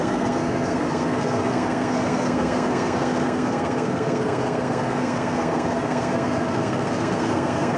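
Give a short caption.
Helicopter in flight, heard from inside the cabin: a loud, steady drone of engines and rotor with a constant hum and a high whine that flutters rapidly.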